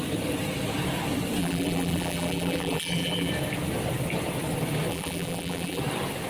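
Fish soup simmering in an aluminium wok, a steady bubbling, with a metal spatula striking the wok with a sharp clink that rings briefly about three seconds in, and a second sharp tap about two seconds later as it stirs.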